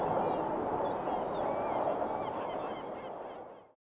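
Outdoor ambience of birds chirping over a steady rushing noise, fading out to silence near the end.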